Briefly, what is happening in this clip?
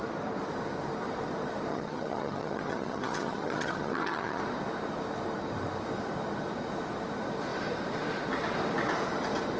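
A Southeastern Class 395 Javelin electric train approaches and runs past the platform.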